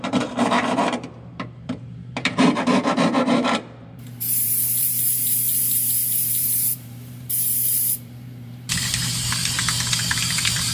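A metal file rasping back and forth on the sheet-metal edges of freshly drilled holes, deburring them, in two runs of quick strokes with a short pause between. After that an aerosol can of rust-preventive spray paint hisses in three bursts: two short ones, then a longer one.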